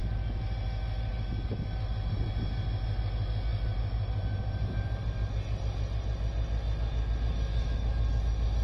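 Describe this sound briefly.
HGMU-30 diesel-electric locomotive and its passenger train pulling out, with a loud, steady engine rumble and rolling wheel noise that grow slightly louder.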